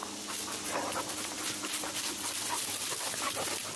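A dog panting close by, with scattered scuffs and rustles on leafy ground and a short rising squeak right at the start.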